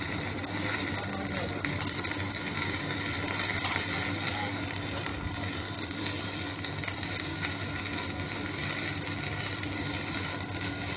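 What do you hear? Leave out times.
Shielded metal arc (stick) welding: the electrode's arc crackling steadily as a weld bead is run on a steel plate.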